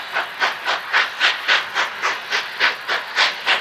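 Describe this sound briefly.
Cumbres & Toltec narrow-gauge steam locomotive working hard.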